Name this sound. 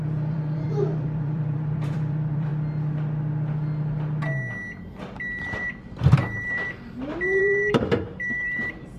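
microwave oven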